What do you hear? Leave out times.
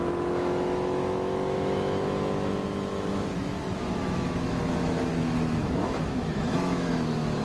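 Onboard sound of a McLaren M10B Formula 5000 car's 5-litre V8 at racing speed: the engine note repeatedly climbs in pitch under acceleration, breaks at gear changes, and falls away when it slows for corners.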